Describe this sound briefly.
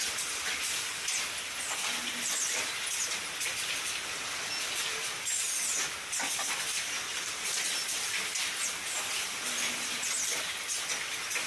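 Automatic garment bagging machine running.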